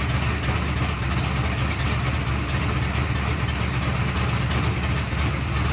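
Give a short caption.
Big-block V8 engine of a drag-race Camaro revving up in rising pitch. It drops away briefly.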